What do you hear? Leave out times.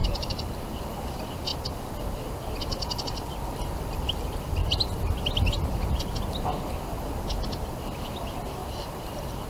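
Small finches, goldfinches and siskins, calling with short, high chirps and twitters scattered through, over a steady outdoor background.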